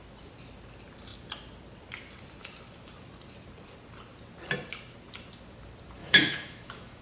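Scattered sharp crackles and clicks of crispy fried chicken being chewed and handled close to the microphone, with one loud clack near the end.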